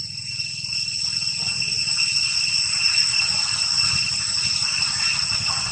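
Steady high-pitched insect chorus droning without a break, over a continuous low rumble.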